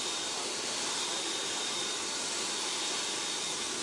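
Snow machine blowing artificial snow: a steady rushing hiss with a faint high whine.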